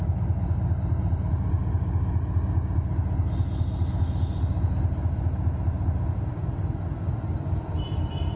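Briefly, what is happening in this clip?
GE WDG-6G diesel-electric locomotive running after start-up, its big diesel engine making a loud, steady, pulsing hum.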